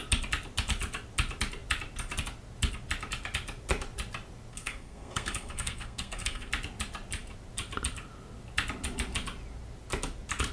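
Typing on a computer keyboard: faint, quick runs of keystrokes with brief pauses between them.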